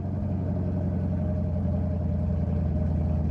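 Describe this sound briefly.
The 2017 Camaro SS's 6.2-litre LT1 V8 starts.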